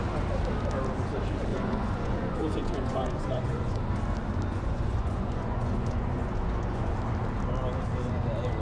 Washington Street, Binghamton, NY - Downtown Binghamton
Late Night Stroll in Downtown Binghamton.
Binghamton, NY, USA, 7 November 2018